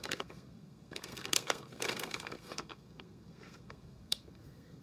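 Plastic jerky bag crinkling as it is handled and turned over, in short spells of crackle during the first three seconds, then one sharp click a little after four seconds.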